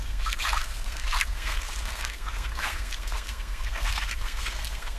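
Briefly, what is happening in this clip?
Water trickling and bubbling in a continuous irregular crackle, over a steady low hum.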